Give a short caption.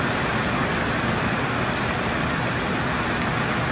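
Heavy tropical rain pouring steadily onto a gravel lot, with a stream of runoff water falling from overhead and splashing onto the gravel close by.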